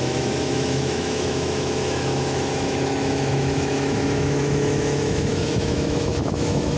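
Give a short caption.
Motorboat engine running steadily under way, with the rush of water off the hull and wind on the microphone.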